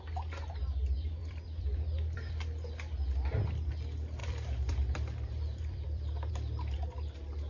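Water splashing as it is poured from a plastic dipper over a bather's head, about three and a half seconds in, over a steady low rumble, with birds calling in the background.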